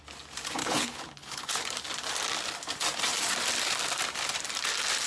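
Newspaper wrapping crinkling and rustling as it is pulled apart and torn open from around a potted plant, the crackle growing denser in the second half.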